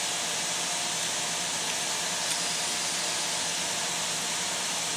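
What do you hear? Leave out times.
Steady drone of machinery noise, like a large fan or ventilation.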